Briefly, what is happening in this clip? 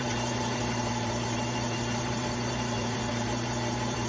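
Metal lathe running at a steady speed with a steady hum, a boring bar cutting the squish band into a Husqvarna 288 chainsaw cylinder.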